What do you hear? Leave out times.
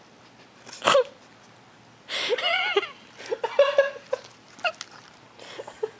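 Small white dog sniffing and snorting close up at the microphone.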